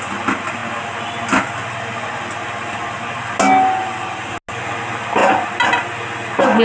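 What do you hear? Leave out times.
Jaggery syrup with whole tamarind pods simmering in a metal kadai: a steady low hiss with scattered single pops and clicks.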